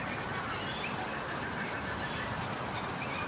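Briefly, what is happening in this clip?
A large feeding flock of little black cormorants on open water: a steady wash of splashing and wingbeats, with many short bird calls scattered through it.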